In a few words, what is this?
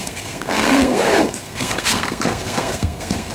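zipper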